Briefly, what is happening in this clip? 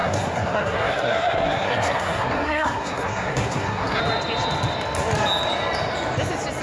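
Indoor volleyball gym ambience: scattered ball bounces and hits, short high sneaker squeaks on the hardwood, and players and spectators talking and calling out, all echoing in a large hall.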